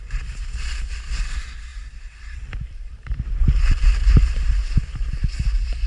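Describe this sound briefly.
Skis hissing through deep powder snow in repeated swells, over a constant low rumble of wind buffeting the camera microphone at skiing speed, with scattered small knocks.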